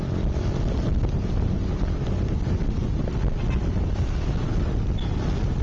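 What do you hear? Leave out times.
Motorcycle engine running through traffic under a loud steady rush of wind over the microphone.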